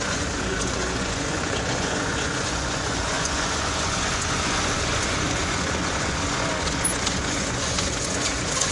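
Steady engine and tyre noise of a vehicle driving on a gravel dirt road, heard from inside the cab as a continuous low rumble.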